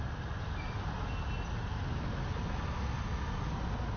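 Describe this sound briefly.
Steady street traffic noise: a continuous low rumble of passing vehicles with no distinct single event.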